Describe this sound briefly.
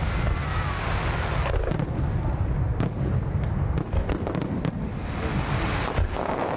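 Aerial fireworks display: firework shells bursting one after another, many sharp bangs over a continuous low rumble.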